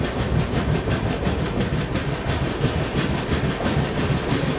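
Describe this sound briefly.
Passenger train coach wheels rumbling and clattering over the rails in a rapid, even rhythm as the Konark Express runs along the platform, heard loud and close through the coach's open door.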